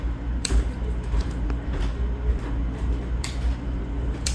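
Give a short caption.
Scissors snipping a small piece of clear plastic: a few separate sharp clicks as the blades close, over a steady low hum.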